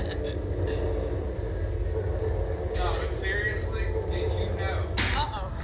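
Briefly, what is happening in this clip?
Slingshot reverse-bungee ride: a steady low rumble and hum while the riders wait.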